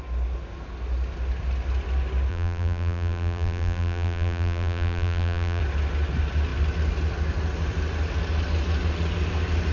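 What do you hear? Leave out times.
Class 52 'Western' diesel-hydraulic locomotive's twin Maybach diesel engines working as it pulls away with a train.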